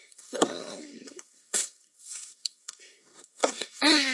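Clothing fabric and a cardboard tag rustling and crinkling as they are handled, with scattered sharp clicks and short scrapes.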